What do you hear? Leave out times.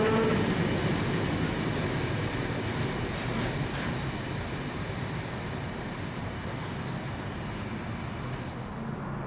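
Freight train passing close by, its wagons rumbling and clattering along the rails.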